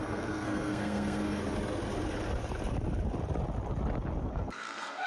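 A tractor running as it tows a disc plough, a loud, dense rumble that cuts off suddenly near the end. Then a steam traction engine's whistle starts, one steady note.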